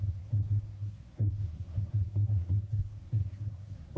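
Footsteps of several people walking across the floor: irregular low thuds, a few a second, the heaviest about one and a half seconds in. A steady electrical hum runs underneath.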